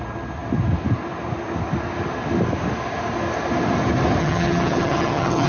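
Diesel freight locomotive approaching at speed with its train, the engine and wheel rumble growing steadily louder until it draws level near the end.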